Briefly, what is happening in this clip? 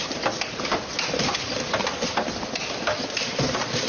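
Table tennis rally.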